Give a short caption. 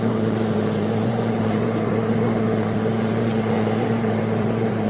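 TIG welding with a Lincoln TIG 200 welder.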